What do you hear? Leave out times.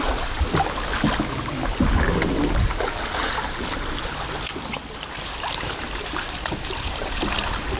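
Kayak paddle strokes in calm river water: the blade dipping, dripping and lapping, with scattered small splashes and clicks.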